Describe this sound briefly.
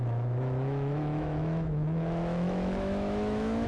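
Onboard sound of a single-seater race car's engine, its pitch climbing under acceleration and dropping sharply at each gear change or braking point, over and over, with a steady rushing noise of wind and tyres.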